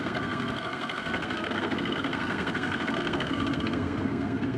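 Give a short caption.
Diesel engine of a two-wheel walking tractor running with a knocking beat. It grows louder.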